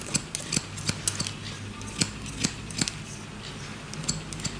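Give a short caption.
Barber's steel scissors snipping through beard hair close up.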